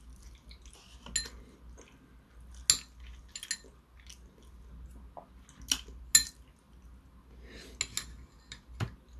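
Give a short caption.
Eating sounds: scattered clicks of metal chopsticks against a ramen cup and dishes, with chewing between.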